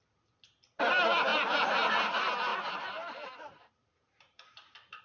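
A snickering laugh that starts suddenly about a second in and fades out over about three seconds, followed by a few faint clicks near the end.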